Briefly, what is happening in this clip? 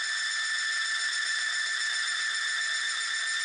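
Oil-film strength testing machine running: the electric motor turns a steel test ring against a loaded metal sample in hot engine oil, giving a loud, steady high-pitched friction squeal.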